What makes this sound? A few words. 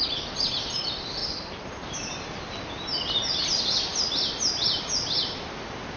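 songbird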